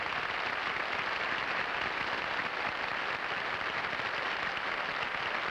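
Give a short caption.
Television studio audience applauding, loud and steady.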